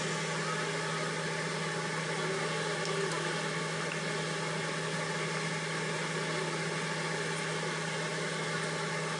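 Steady low machine hum with an even hiss over it, holding level throughout, from a kitchen appliance running while soup cooks in a saucepan on the hob.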